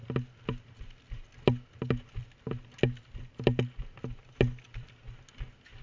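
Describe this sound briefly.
Footsteps of a person moving quickly over a gritty concrete floor strewn with debris.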